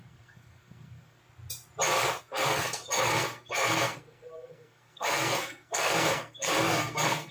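Large fabric shears cutting through seat-cover material, a short snip with each stroke: four cuts about two seconds in, a brief pause, then four more.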